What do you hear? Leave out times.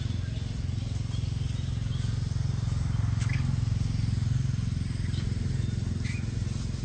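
Outdoor ambience: a steady low rumble.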